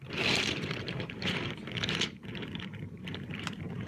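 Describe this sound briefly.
Wooden toy train cars pushed by hand across a tabletop, their wooden wheels rolling with an uneven rattle and clicks.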